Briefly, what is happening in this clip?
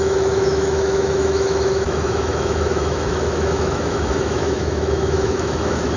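Powerspout GE 400 micro-hydro turbine running: a steady hum with one constant mid-pitched whine over an even hiss.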